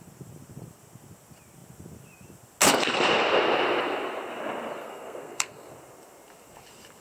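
A single shot from a PTR-91 semi-automatic rifle in .308 Win: one sharp crack about three seconds in, whose sound rolls away over the next two seconds or so. A short, sharp snap follows about three seconds after the shot.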